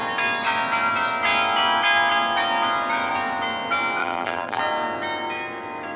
Dendermonde, België - Dendermonde carillon
From far, the Dendermonde carillon ringing the hour, and walking near me, a small dog really doesn't understand what I do !
Dendermonde, Belgium, 23 February 2019, 16:00